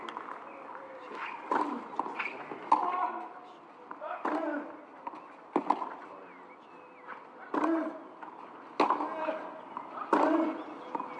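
Tennis rally on a clay court: racket strikes on the ball alternate between the two ends about every second and a half, with short grunts from the players on several of the shots.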